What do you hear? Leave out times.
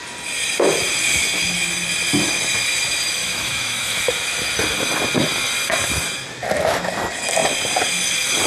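Cooking oil heating in an iron kadai: a steady hiss with scattered crackles and sharp pops.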